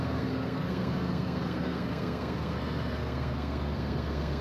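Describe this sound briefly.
Interior of a 2007 MAN Lion's Classic city bus under way, heard from the rear: its CNG engine and Voith DIWA 864.3 automatic gearbox running, with the noisy differential adding a steady whine.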